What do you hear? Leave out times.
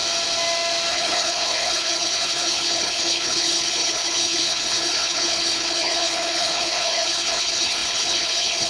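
Mini CNC router's spindle running with a steady whine as its 4 mm bit mills a relief into a wooden panel, with a constant hiss of wood being cut.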